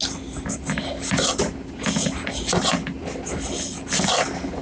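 Kitchen knife slicing a yellow crookneck squash into thin rounds, each cut ending in a short click of the blade on the cutting board, about one every second and a half.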